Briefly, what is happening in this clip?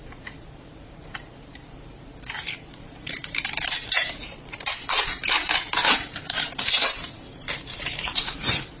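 A small hard-plastic USB wall charger handled and turned over in the fingers.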